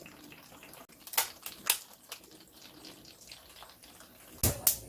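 Blue crabs being handled in a stainless-steel sink: scattered sharp clicks and clatter of shells and legs. About four and a half seconds in there is a thump, then a quick run of clicks.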